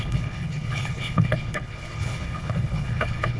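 Small sailboat under way: a steady low rush of wind and water along the hull, broken by a scatter of sharp clicks and knocks, the loudest about a second in and several close together near the end.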